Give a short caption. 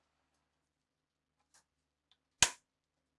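Small hammer tapping a brass punch against the rusted action of a Winchester 1895 rifle held in a vise, driving a seized part.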